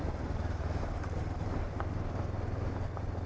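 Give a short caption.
Honda CB500X's parallel-twin engine running steadily as the motorcycle rides over a rough, stony track, with a few faint ticks.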